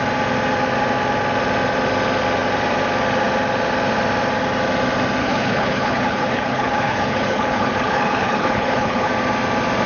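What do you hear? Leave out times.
2011 John Deere 2520 compact tractor's three-cylinder diesel running at raised revs and driving its front-mounted snowblower, heard inside the cab, where it is loud.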